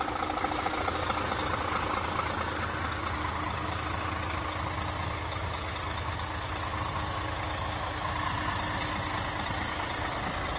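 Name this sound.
truck engine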